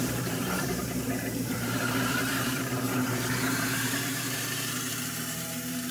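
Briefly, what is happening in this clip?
A few light knocks.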